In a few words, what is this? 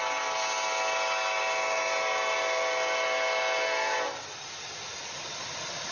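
train horn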